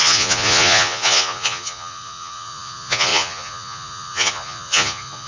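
A metal spoon clinking against a stainless-steel pot and the snail shells inside it as the snails are stirred in water: a series of sharp, irregular clinks.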